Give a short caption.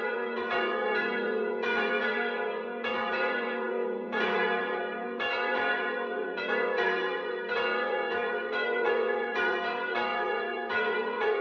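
Peal of three swinging church bells cast by Ulrich & Weule of Apolda (about 900, 550 and 450 kg), ringing together in a rapid, overlapping stream of strokes.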